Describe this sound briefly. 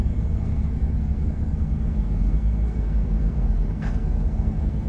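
Pickup truck's engine idling steadily, heard from inside the cabin.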